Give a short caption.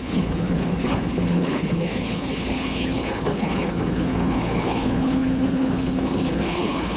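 SANY SY215C excavator's diesel engine running steadily under working load as the bucket digs a muddy ditch, heard from the operator's cab.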